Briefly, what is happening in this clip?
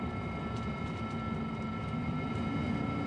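Caterpillar C13 diesel engine of a 2007 MCI D4500CL coach, heard from inside the bus as it pulls hard at road speed.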